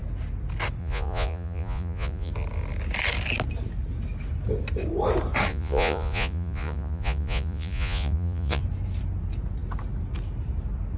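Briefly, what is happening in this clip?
A large knife slicing and shaving the husk off a young green coconut.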